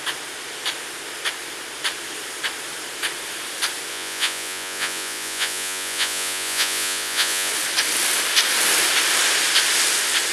Luttons, UK - crop irrigation sprayer ...
Crop irrigation sprayer ... spraying a potato crop ... a weighted lever pushed out by the water swings back and 'kicks' the nozzle round a notch each time ... recorded using a parabolic reflector ...